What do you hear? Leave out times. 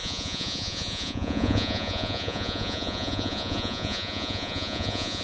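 Homemade table circular saw running and ripping trembesi (rain tree) wood, the blade whining steadily through the cut over a low hum from its drive.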